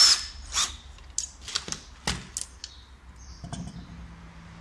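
A cordless drill-driver runs briefly at the start, undoing a fitting on a turbocharger. A run of sharp metallic clicks and knocks follows as the tool and loose parts are handled and set down.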